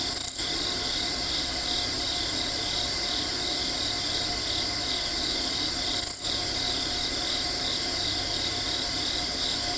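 Outdoor insect chorus of singing crickets: a steady high-pitched trill with an even pulse of about three beats a second. A short, shrill, very high call cuts in twice and is the loudest sound, about half a second in and again about six seconds in.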